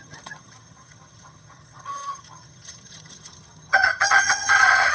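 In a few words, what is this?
rooster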